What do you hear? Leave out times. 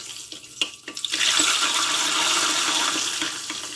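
Hot oil poured from a frying pan into a bowl of vinegar dressing, sizzling and hissing loudly as it hits the liquid.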